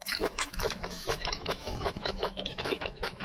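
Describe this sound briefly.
Close-miked chewing and mouth sounds of someone eating braised meat and vegetables: a dense run of wet smacks and crunches.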